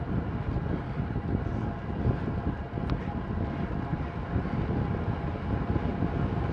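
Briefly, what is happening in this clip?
Wind rushing and buffeting over the microphone of a helmet camera on a bicycle descending a mountain road at speed, with a faint steady hum underneath.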